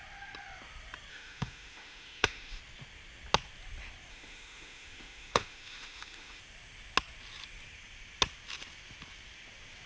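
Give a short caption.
A large knife chopping into the fibrous husk of a mature coconut resting on a wooden stump.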